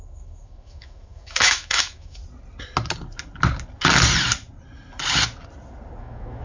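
A run of sharp metallic clicks and clacks as tools are picked up and a socket is fitted to a cordless impact driver, with the loudest clatter just after three and a half seconds in.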